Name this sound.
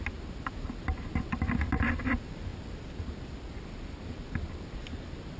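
camera handling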